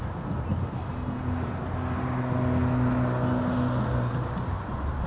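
Road traffic rumble, with one vehicle passing and its engine giving a low steady hum that rises about a second in, peaks midway and then fades.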